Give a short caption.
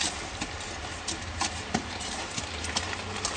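A horse walking on dirt and gravel: scattered irregular hoof clicks and crunches.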